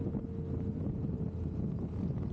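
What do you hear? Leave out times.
Motorcycle running steadily at cruising speed, its engine drone mixed with wind and road noise from riding.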